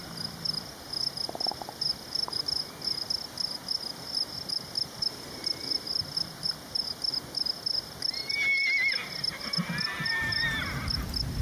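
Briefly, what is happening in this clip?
Outdoor natural ambience: a steady, rapid, high-pitched chirping runs throughout. Over it come a few louder animal calls.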